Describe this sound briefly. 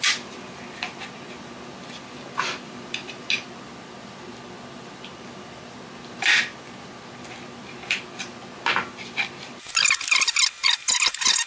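Scattered clicks and clinks of hand tools and small copper pieces being handled on a worktable, as copper is cut with tin snips and worked with pliers.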